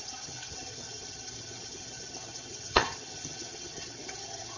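Sliced onions with ginger and turmeric sizzling in oil in a pot on a gas burner, a steady hiss. A single sharp knock comes about three seconds in.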